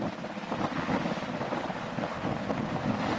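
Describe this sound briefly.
Rescue helicopter hovering overhead during a winch lift.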